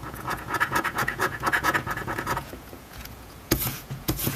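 A coin scratching the coating off a paper scratch-off lottery ticket in quick short strokes, followed by two louder single swipes near the end.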